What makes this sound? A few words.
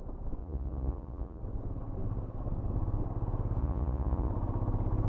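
motorcycle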